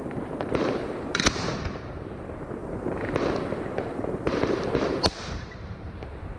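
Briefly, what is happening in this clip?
Fireworks display.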